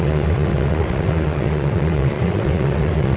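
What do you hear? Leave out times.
Inside the passenger saloon of a Class 170 Turbostar diesel multiple unit on the move: a steady low rumble from the running train, with a few faint ticks.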